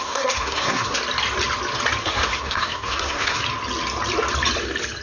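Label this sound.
water tap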